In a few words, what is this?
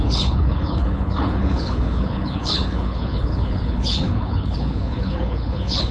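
bird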